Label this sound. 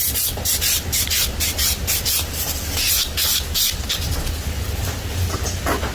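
nail file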